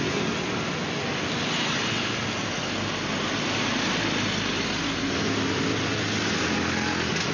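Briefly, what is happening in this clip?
Street traffic noise: a steady rush of passing vehicles.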